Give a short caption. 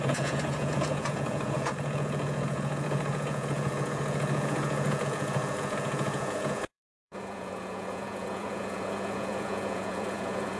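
A 200 W treadmill DC motor driving a 12 mm three-flute HSS end mill through the Myford milling attachment, milling hard steel bar on the lathe with a steady machining sound.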